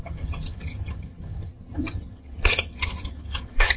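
Small white cardboard box and its packaging being handled and opened: irregular crinkles and clicks, with soft low bumps.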